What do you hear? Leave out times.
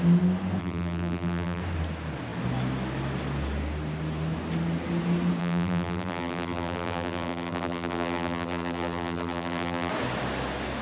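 Steady town-street noise of traffic.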